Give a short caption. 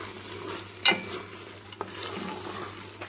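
Spoon stirring beef keema and potatoes in a hot pot, the mixture sizzling, with a few sharp knocks of the spoon against the pot.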